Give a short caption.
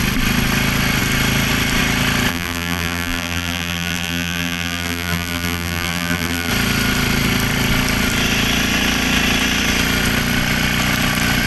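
Suzuki King Quad 750 ATV on Kimpex Commander WS4 snow tracks, its single-cylinder engine running at a steady cruising pace with the hum of the tracks. A few sharp knocks stand out.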